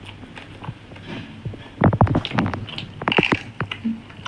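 Close-up mouth sounds of people eating rice and curry by hand: chewing with sharp wet smacks and clicks. These come in two clusters, about two seconds in and again about three and a half seconds in.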